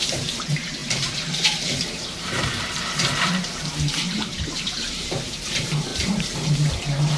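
Water running from a hose and splashing onto a motorcycle as it is rinsed, steady with uneven splashes.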